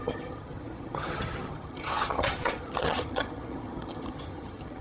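A faint rub, then about five quick scraping strokes of a steel kitchen-knife blade against an abrasive during hand grinding.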